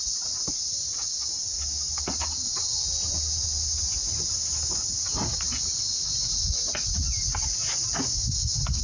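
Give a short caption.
A steady, high-pitched insect chorus.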